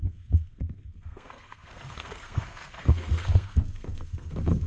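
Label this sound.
fish splashing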